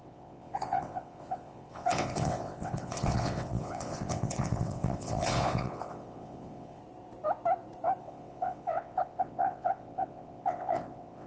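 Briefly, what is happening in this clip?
Guinea pig giving short, repeated squeaks.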